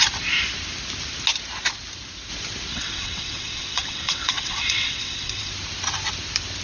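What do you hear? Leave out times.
Utensil clicking and scraping against camp cookware while eating, in scattered sharp clicks with soft scrapes between them.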